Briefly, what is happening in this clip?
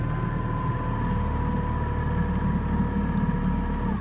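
Small boat's motor running with a steady low hum.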